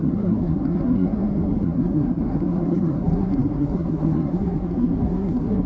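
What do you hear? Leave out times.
Steady drone of an airplane cabin in flight, the mixed engine and rushing-air noise heard from inside at a window seat.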